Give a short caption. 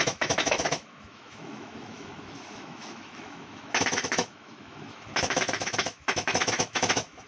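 Pneumatic upholstery staple gun firing in rapid-fire runs, driving staples through foam into a wooden sofa frame: about fourteen short bursts of quick clicks with brief pauses between them.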